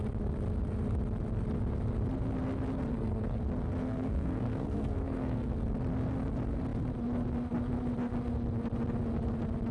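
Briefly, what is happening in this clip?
Small camera drone's motors and propellers humming steadily, with a rushing noise of air.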